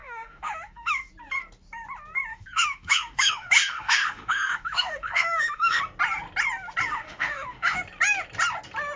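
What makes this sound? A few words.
puppy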